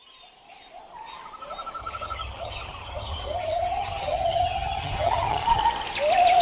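A series of rising whooping animal calls, repeated more often and louder toward the end, over a steady high insect hum. A low rumble of handling noise comes in the middle as the camera is swung about.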